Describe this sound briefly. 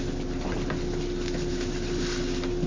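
Steady electrical hum of a standing electric train's equipment, one constant pitch, with a few light knocks over it.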